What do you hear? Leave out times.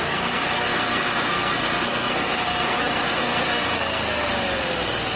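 A Generac-built standby generator's twin-cylinder engine running steadily, its speed dipping and recovering a few times as the governor servo linkage is adjusted by hand.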